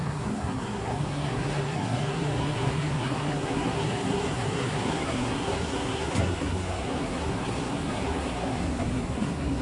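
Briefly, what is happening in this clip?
Heavy diesel truck engine running steadily close by, over general roadway noise.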